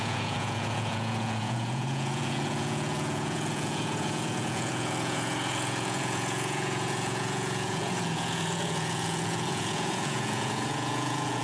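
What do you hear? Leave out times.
Truck engines revving hard while a big-tired mud truck tows a stuck pickup out of a mud pit on a strap.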